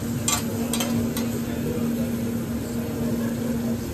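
Hibachi chef's metal spatula and knife clinking and scraping on a hot teppanyaki griddle, with a few sharp clinks between about half a second and one and a half seconds in, over a steady hum and food sizzling.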